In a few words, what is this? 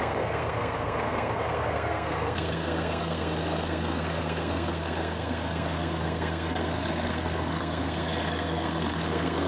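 drilling rig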